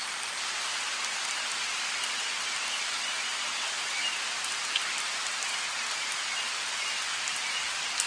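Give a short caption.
Steady rain in a rainforest: an even hiss with scattered sharp drip ticks, and faint high chirps in the background.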